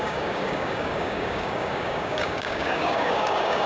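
Ballpark crowd murmur, with a single sharp crack of a bat hitting a pitch about two and a half seconds in; the crowd noise then swells.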